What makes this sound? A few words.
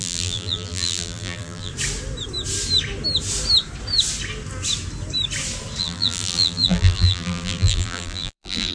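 chicken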